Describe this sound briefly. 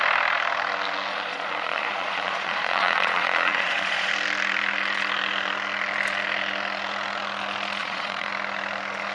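Helicopter flying toward the listener while herding horses.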